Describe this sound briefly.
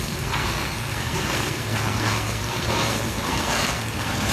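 Water from a garden hose spraying and pattering down on a trampoline mat, a steady hiss with faint drips, over a faint low steady hum.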